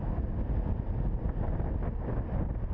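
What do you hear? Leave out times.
Wind rushing hard over a camera microphone on a downhill longboarder at speed, mixed with the steady rumble of the board's wheels rolling on asphalt.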